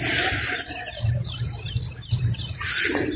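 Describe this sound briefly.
Small birds chirping in quick repeated runs, with rustling and steps.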